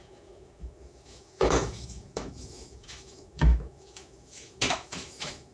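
Handling knocks on a workbench: a utility knife set down on a cutting mat and an aluminium printer bed being shifted. There are several sharp knocks, the loudest about one and a half seconds in and a heavy thump near four seconds, with lighter taps after.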